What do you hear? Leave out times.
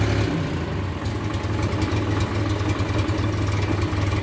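John Deere 1520 tractor engine running steadily at idle.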